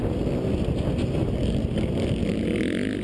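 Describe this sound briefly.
Motocross bike engine, heard close up from a camera on the bike, revving hard and steadily, its pitch climbing and dropping again and again as the rider works the throttle.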